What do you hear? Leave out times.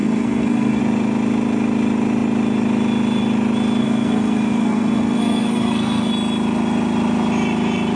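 Air-cooled single-cylinder 186F diesel engine of a 5.5 kVA generator running steadily inside its soundproof canopy, a loud even hum.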